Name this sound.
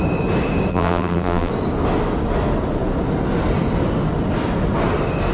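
subway train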